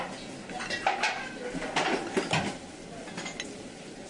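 Clatter of metal utensils against ceramic dishes and pans in a ramen-shop kitchen: a series of sharp clinks, some ringing briefly.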